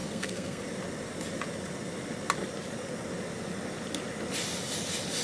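Doenjang jjigae simmering in an earthenware pot over a gas burner: a steady hiss with a few light clicks, the sharpest about two and a half seconds in. Near the end comes a cluster of louder wet noises as tofu is stirred in with a wooden spatula.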